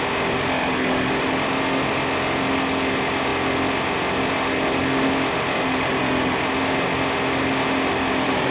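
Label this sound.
RC car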